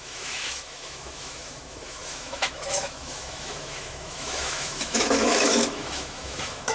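Metal grill tongs handling charcoal briquettes: two sharp clicks, then a scraping rattle of briquettes lasting under a second, the loudest part, and more clicks near the end, as coals are picked up to go on top of a cast-iron Dutch oven's lid.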